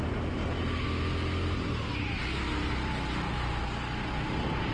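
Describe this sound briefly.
Honda GX270 single-cylinder four-stroke kart engine running at racing speed, its pitch rising as it accelerates and falling as it slows for corners, over and over.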